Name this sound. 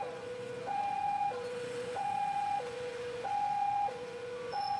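crossing alarm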